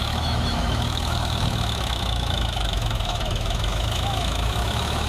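Diesel engines of a JCB 3DX backhoe loader and a tractor running steadily under work, a deep continuous drone. A fast repeating high beep fades out about half a second in.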